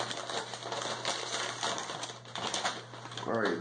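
Paper and plastic packaging rustling and crinkling with small irregular clicks and taps as the contents of an opened cardboard tackle subscription box are handled, over a low steady hum.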